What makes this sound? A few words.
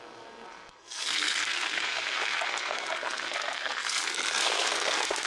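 cooking pot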